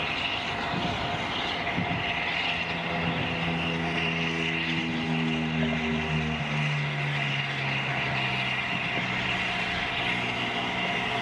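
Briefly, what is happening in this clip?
Peppercorn A1 class 4-6-2 steam locomotive 60163 Tornado running a train into the station, the train sound growing as it nears, over a steady hum of road traffic from an overhead flyover.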